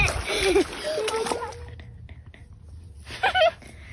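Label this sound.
creek water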